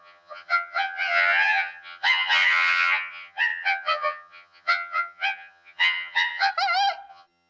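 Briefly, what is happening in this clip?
Animal calls.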